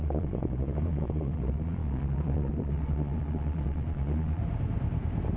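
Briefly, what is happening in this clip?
Motorcycle engine running steadily under way, with wind buffeting the microphone.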